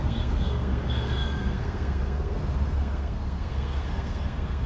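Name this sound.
road traffic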